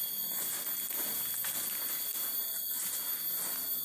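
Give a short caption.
A steady high-pitched insect drone of several shrill tones held throughout.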